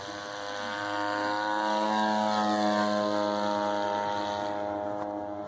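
Radio-controlled Taylorcraft model airplane's motor and propeller at full power during its take-off from snow on skis and climb-out. It grows louder as the plane comes past, peaks about one and a half to two and a half seconds in, drops slightly in pitch, then fades as it climbs away.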